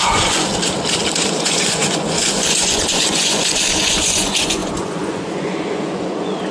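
Dry pine needles and leaves crackling and rustling as a freshly caught striped bass is handled and picked up off the ground; the crackling stops about four and a half seconds in.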